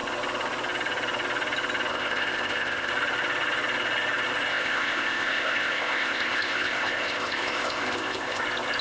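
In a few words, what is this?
milling machine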